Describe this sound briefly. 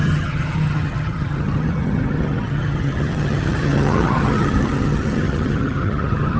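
Road traffic.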